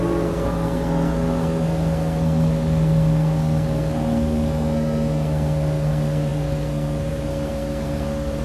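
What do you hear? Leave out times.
Steady pure-tone drone of a few held notes.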